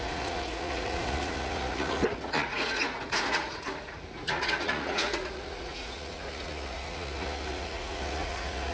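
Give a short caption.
Hitachi crawler excavator's diesel engine running steadily under load while the bucket tears a small, firmly rooted oil palm out of the ground. Several clusters of sharp cracking and snapping from roots and fronds breaking.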